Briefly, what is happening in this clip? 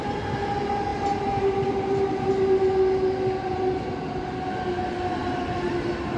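Mumbai suburban electric multiple-unit local train passing close by: the wheels rumble on the rails under a whine from the traction motors that falls slowly and steadily in pitch.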